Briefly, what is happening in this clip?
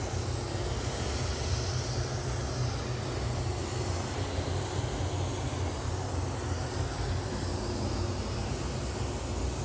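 Iwata Supernova NTEC base-coat spray gun (1.3 tip, 26 PSI) hissing steadily as paint is sprayed, over a steady low rumble.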